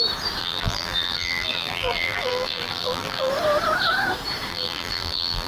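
Several birds chirping and calling, with many short, high chirps and lower gliding calls overlapping.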